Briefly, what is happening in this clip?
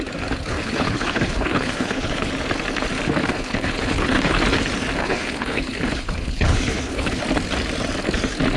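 Calibre Sentry full-suspension mountain bike descending a dirt downhill track at speed: tyres running over the ground with a steady rush, and the bike rattling and knocking over roots and bumps.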